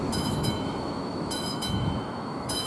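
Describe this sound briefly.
Passenger train rolling past the level crossing.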